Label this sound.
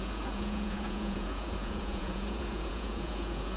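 excavator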